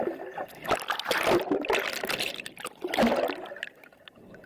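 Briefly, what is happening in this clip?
Seawater gurgling and sloshing as heard through an action camera just under the surface.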